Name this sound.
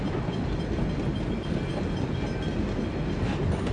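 freight train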